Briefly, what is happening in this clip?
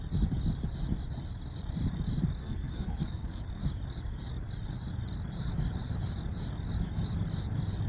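Steady chorus of crickets, a continuous high pulsing trill, over a low rumble.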